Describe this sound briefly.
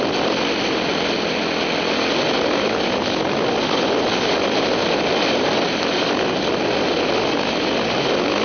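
2006 Yamaha YZ450F's single-cylinder four-stroke engine running under throttle as the dirt bike is ridden along a trail, heard from on board.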